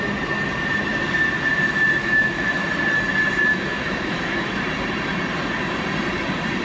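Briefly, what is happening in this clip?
Freight train of covered hopper cars rolling past, a steady rumble of wheels on rail.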